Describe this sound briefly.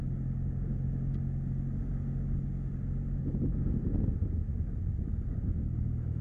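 Car engine running while driving, heard from inside the cabin.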